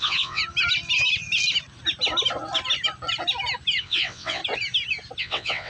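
Chicks peeping in many short, falling chirps, with hens clucking at a lower pitch in the middle stretch.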